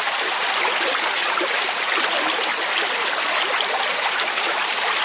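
Ambience of steady rain and running water: an even hiss with a fine patter of drops. It starts abruptly at the very beginning.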